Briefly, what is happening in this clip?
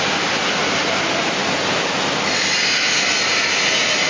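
Steady, loud machinery noise on a factory floor, with a high hiss that swells and fades several times.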